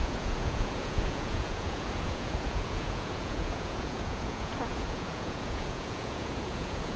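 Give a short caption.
Steady rushing of a mountain waterfall and of the water running over the rocks close by.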